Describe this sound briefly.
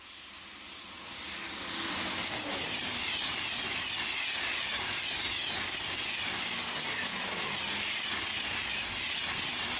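Two coupled TGV Atlantique high-speed trainsets passing close by.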